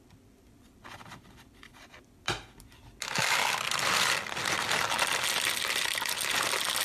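Dry cat kibble poured from a plastic bottle into a plastic container, a dense rattling patter of pellets that starts about three seconds in. A single sharp click comes just before it.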